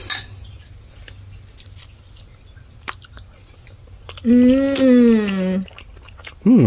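A person tasting ice cream with faint mouth and spoon noises. About four and a half seconds in comes a long, appreciative hummed "mmm" that sags slightly in pitch, followed near the end by a short "mm".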